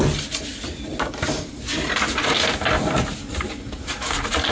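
Paper instruction sheets rustling and crinkling as they are pulled from a cardboard box and unfolded, with a few soft knocks from handling the box.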